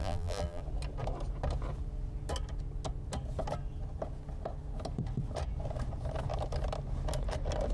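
A Phillips screwdriver backing a screw out of a first-generation Chevrolet Cruze's plastic centre-console armrest, with scattered clicks and rattles of the screw, the tool and the console parts being handled. A steady low hum runs underneath.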